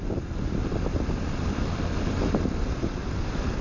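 Loud wind rushing over the microphone of a motorcycle moving at road speed, with the bike's running underneath.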